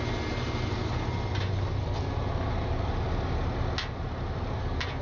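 Engine of a heavy wrecker running steadily with a low hum. Two sharp clicks sound about three and a half and four and a half seconds in.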